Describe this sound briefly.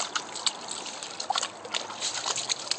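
Shallow water in a plastic kiddie pool splashing and sloshing in irregular bursts as a small dog wades and paws through it.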